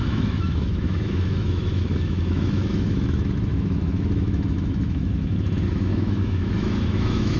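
ATV engine running steadily while riding.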